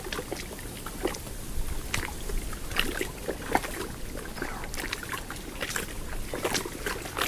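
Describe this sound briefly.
Irregular splashes, drips and sharp clicks of a landed fish and fishing tackle being handled in and around a wet landing net.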